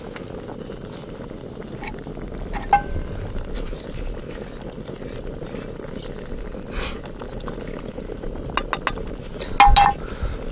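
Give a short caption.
Metal cookware clinking and scraping: a wooden spoon and a pot-gripper handle knock against a metal camp bowl.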